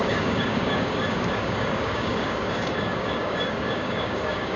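A First Great Western HST (InterCity 125) pulling away, its diesel power car running and its wheels rumbling on the track. The sound fades slowly as the train draws off.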